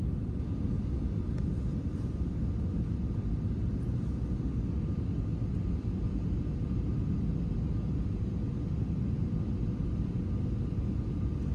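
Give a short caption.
Steady cabin noise aboard an Airbus A321 on approach: a constant low rumble of engines and airflow, with a faint steady hum above it.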